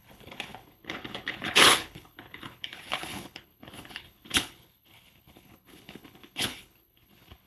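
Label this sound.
paper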